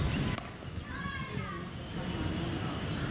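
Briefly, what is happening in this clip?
Outdoor field sound at a cricket match.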